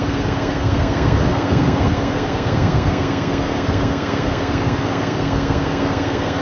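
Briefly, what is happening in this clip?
Street traffic noise from passing road vehicles.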